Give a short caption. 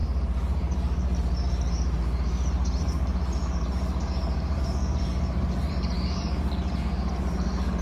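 A motor running steadily with a low, even hum that holds unchanged throughout.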